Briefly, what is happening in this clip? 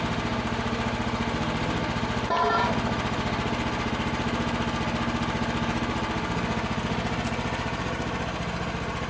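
Small gasoline engine of a Woodland Mills HM122 portable bandsaw mill running steadily under load as the blade saws through a cedar log.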